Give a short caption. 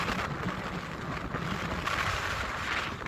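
Rough surf breaking and washing up a pebble beach in strong wind, in surges of hiss over a steady rumble of wind buffeting the microphone.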